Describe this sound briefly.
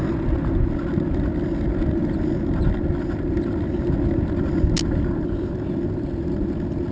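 Steady low rumble of wind and tyres from a bicycle rolling along an asphalt trail.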